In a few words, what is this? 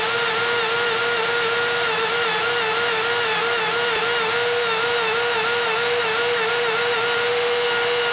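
belt sander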